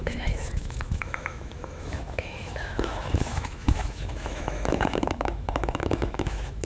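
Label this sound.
fingernail tapping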